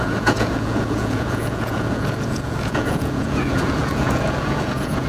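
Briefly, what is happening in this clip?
Diesel railcar running steadily along the track as heard from the driver's cab: a constant engine drone.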